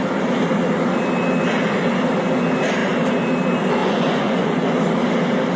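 Steady industrial rumble of a container-ship loading terminal across the harbour channel, with a few faint knocks and a faint high tone heard twice.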